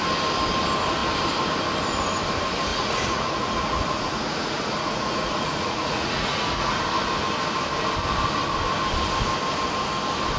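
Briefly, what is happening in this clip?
Jet airliner engines running at taxi power as a Boeing 787-9 rolls toward the runway: a steady high whine.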